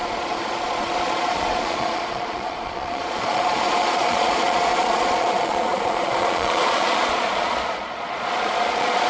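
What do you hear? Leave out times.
Hide frame drum with its skin rubbed by hand instead of struck: a continuous droning hum with a faint ringing tone.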